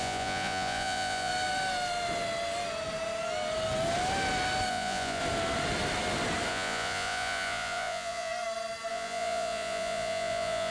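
5-inch FPV quadcopter's brushless motors and propellers heard faintly through its onboard camera's microphone: a steady whine that wavers slightly in pitch with throttle changes.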